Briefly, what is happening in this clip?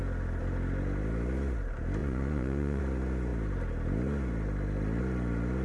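Adventure motorcycle engine running under throttle off-road, its revs rising and falling again and again as the rider works the throttle.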